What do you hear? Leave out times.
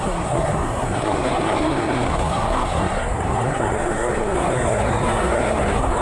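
Wide-body jet airliner engines: a steady, loud roar from airliners landing and on final approach.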